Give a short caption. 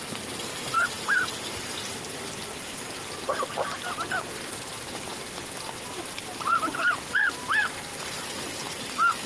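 Domestic geese honking.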